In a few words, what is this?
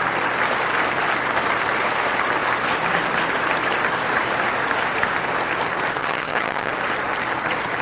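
applause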